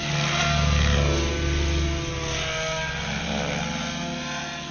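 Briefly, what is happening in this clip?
Electric SAB Goblin 630 RC helicopter flying freestyle at a 2,000 rpm head speed: a steady rotor and motor whine whose pitch slides up and down.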